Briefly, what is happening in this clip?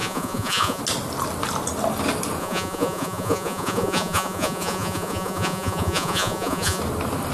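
A person eating noodles with chopsticks: soft chewing with scattered sharp clicks of the chopsticks against the bowl.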